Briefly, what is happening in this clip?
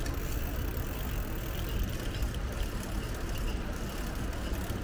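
Steady low rumble of wind on the microphone of a moving bicycle, mixed with road traffic noise.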